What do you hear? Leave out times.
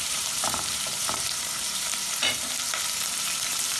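Sliced onions sizzling in oil in a ceramic-lined pot, a steady frying hiss.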